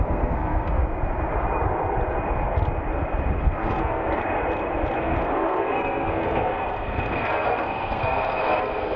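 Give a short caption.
Embraer E190 airliner's twin GE CF34 turbofan engines at takeoff power.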